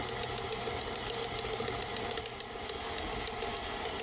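KitchenAid stand mixer running, its flat beater churning a ground beef mixture in the metal bowl, with a steady motor hum and rapid, irregular clicks and knocks.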